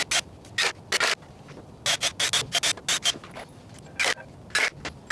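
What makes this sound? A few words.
cordless drill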